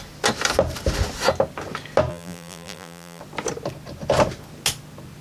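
Handling noise from a metal-cased bench power supply being turned round and set down on the bench: a scatter of sharp knocks and clicks with some rubbing, the strongest about a half and one and a half seconds in.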